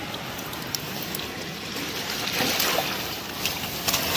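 Steady rush of wind and surf on a rocky shore. From about halfway in, a few light clicks and knocks come as a rubber-gloved hand handles the stones and shells.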